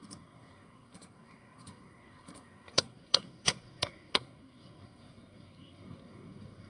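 Claw hammer driving a nail through two crossed plastic pipes: five quick, sharp blows about three seconds in, the last two lighter.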